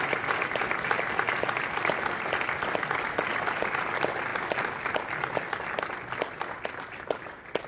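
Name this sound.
applause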